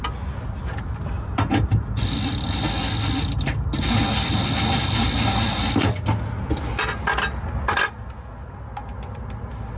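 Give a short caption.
DeWalt 20V cordless impact wrench run in several short bursts, spinning bolts into the transmission crossmember, with a steady whine during the longest run. Sharp clanks and clicks of the socket and metal parts between the runs.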